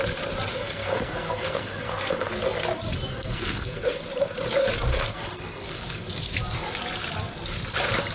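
Kitchen tap running into a stainless steel sink while a plastic food container is rinsed under it, water splashing off the container.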